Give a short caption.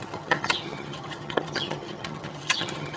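Stiff plastic air-pot panel clicking and crackling as it is handled, with a small bird chirping again and again in short, falling chirps.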